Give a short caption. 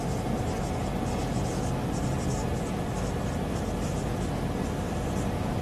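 Whiteboard marker writing on a whiteboard: faint, short scratchy strokes in quick, irregular succession as words are written out.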